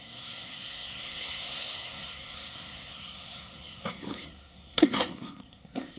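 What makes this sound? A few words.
frying pan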